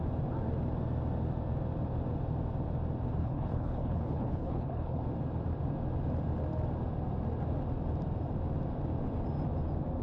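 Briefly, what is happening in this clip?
Steady road and engine drone heard from inside a moving vehicle's cabin at highway speed: a low hum with a faint steady tone above it, unchanging throughout.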